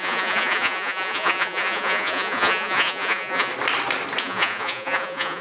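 Small audience applauding with hand claps. The clapping thins toward the end into a few separate claps.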